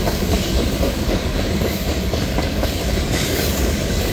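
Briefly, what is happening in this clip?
Tank cars and covered hoppers of a freight train rolling past close by: a steady, loud rumble and rattle of steel wheels on the rails.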